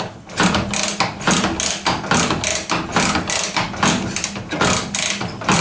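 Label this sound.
motorcycle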